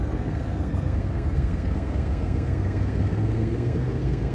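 City street traffic: a steady low hum of vehicle engines going by.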